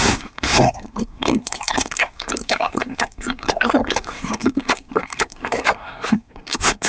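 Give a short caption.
Close-up mouth sounds of a person chewing raw octopus tentacles and squid.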